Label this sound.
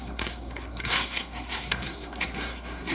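food pouring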